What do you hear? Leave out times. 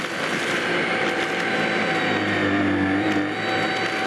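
Shark Rocket Duo Clean corded stick vacuum running on carpet: a steady high motor whine with a rushing airflow, and cereal pieces clattering as they are sucked up through the floor head.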